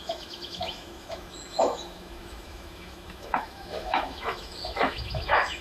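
Small birds chirping in short, high calls with a brief trill, over a quiet background. In the second half come a few short, louder sounds, the sharpest about three and a half seconds in.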